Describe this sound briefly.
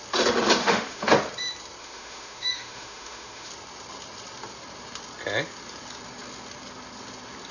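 Black bean burger patties frying in a hot pan with a little olive oil, giving a steady sizzle throughout. Several clatters of utensil and pan break in.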